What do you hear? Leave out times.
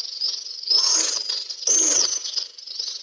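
Small birds chirping in short, broken bursts.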